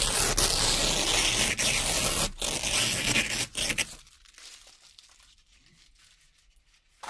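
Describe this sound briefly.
Velcro hook-and-loop strips being peeled off a Velcro board.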